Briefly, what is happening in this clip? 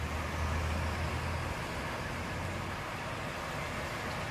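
Steady road traffic noise from cars and heavier vehicles.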